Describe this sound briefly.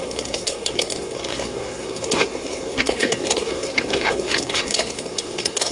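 Irregular clinks, taps and clatters of dishes, utensils and food containers being handled to set out a meal.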